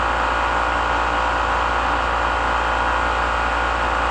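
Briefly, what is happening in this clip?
Steady hiss with a low hum, unchanging throughout: the recording's background noise floor, with no other sound.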